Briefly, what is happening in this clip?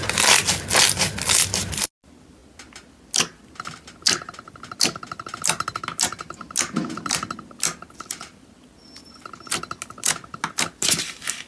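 Slime and soft clay being squeezed and pressed by hand, giving trains of sharp crackling clicks and pops.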